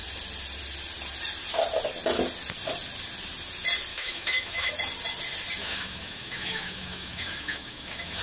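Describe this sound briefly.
Food sizzling steadily in a metal pot on a gas stove.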